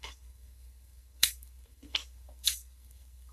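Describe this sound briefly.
Biting and chewing a Glico Wings J-Cone ice cream in a black wafer cone.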